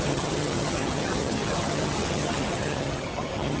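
Steady rushing of water pouring down the steps of a large cascading fountain, with faint voices in the background.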